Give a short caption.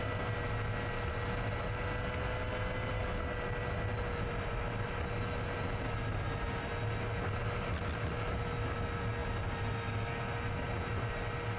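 Truck running at a steady highway cruise: a constant low drone with a steady engine and drivetrain whine that drifts slightly in pitch.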